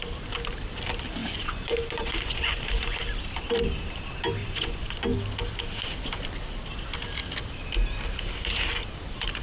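Claws of a climbing animal scratching and clicking on the bark of a dead tree, as irregular sharp scrapes and taps with one louder knock about three and a half seconds in, over a faint high-pitched hiss.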